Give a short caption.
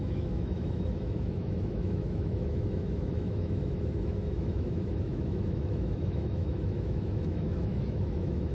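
Steady, loud roar of a jet airliner in flight, heard inside the cabin from a seat over the wing: engine and airflow noise, deep and unchanging, with a faint thin whine above it.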